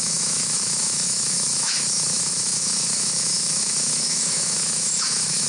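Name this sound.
sword swish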